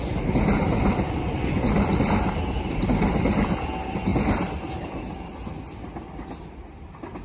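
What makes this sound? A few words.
train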